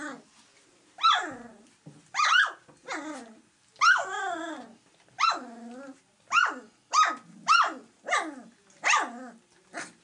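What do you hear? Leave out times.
Three-week-old golden retriever puppies whining and yelping: a string of high cries that each slide down in pitch.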